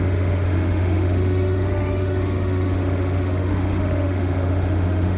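Heavy diesel engine running at a steady speed: a deep, even hum with a few faint steady tones above it.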